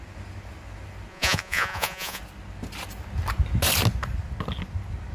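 Close-up handling noise: a quick cluster of sharp clicks about one and a half seconds in, then a longer scrape or rub about three and a half seconds in, over a low rumble from the phone being held.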